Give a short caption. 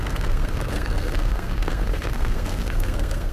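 Steady rain falling, with many small raindrop ticks over a constant low rumble.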